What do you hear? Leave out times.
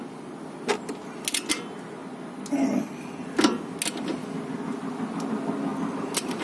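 Ratchet wrench clicking and tapping as it tightens the upper nut of a car's stabilizer link, in irregular sharp metal clicks over a steady background hum.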